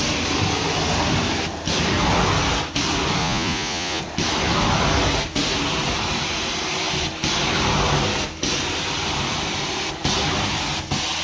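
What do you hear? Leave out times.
Carpet extraction wand drawn across carpet in repeated strokes: a steady rush of vacuum suction and water spray through the cleaning head.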